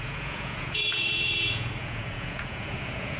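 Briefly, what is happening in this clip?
Steady rumble of road traffic.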